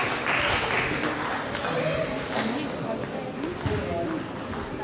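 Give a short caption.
Table tennis rallies: a celluloid ball clicking off rackets and the table in quick, irregular series, with pauses between points. Behind it, the steady chatter and echo of a busy sports hall with other matches going on.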